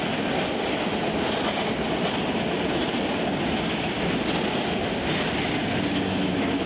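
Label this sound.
freight train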